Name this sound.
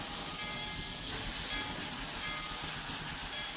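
steam locomotive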